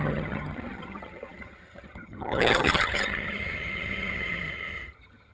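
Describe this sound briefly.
Scuba diver's regulator underwater.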